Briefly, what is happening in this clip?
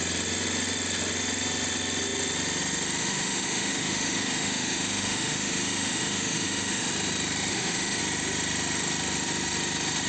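Bajaj Pulsar 220F's single-cylinder engine idling while its carburettor is tuned to cure missing at low rpm.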